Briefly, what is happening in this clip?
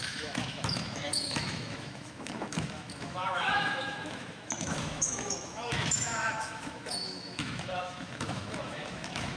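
Basketball being dribbled on a hardwood gym floor amid indistinct shouting from players and spectators in a large gym.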